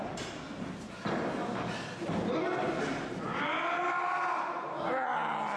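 Two sharp thuds in a wrestling ring, about a second apart, followed by long drawn-out voices from the hall in the second half.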